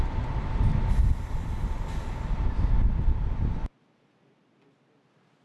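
Loud outdoor city traffic noise: a rumbling wash of road noise with a steady high whine through it, cut off abruptly about three and a half seconds in.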